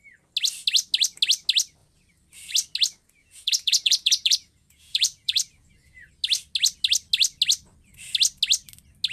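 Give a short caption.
Bar-winged prinia (ciblek) singing vigorously.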